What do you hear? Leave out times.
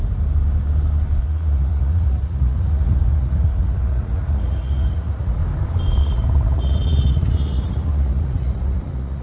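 Volkswagen Taigun GT's 1.5 TSI turbo-petrol four-cylinder engine heard from inside the cabin with road rumble while driving.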